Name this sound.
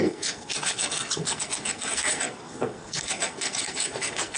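scope turret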